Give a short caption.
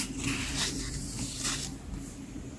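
A sheet of drawing paper being moved and slid around on a table.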